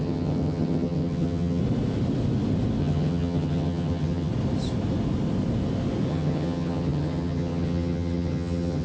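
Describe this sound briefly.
Automatic car wash running: a steady, loud rushing noise with a faint, even hum.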